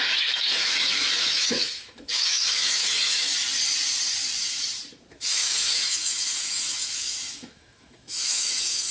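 Home soda maker forcing CO2 gas into a bottle of wine to carbonate it: a hiss in four long bursts of two to three seconds each, with short breaks between them.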